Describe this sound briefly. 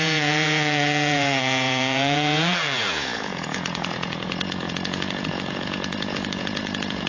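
Gas chainsaw cutting firewood logs.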